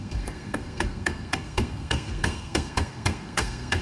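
Hammer tapping a knurled pin into a steering column to press it home and hold the shift lever: a steady run of light taps, about three or four a second, starting about half a second in.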